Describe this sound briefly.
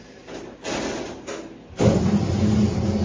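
Clanks from the spiral dough mixer's wire safety guard.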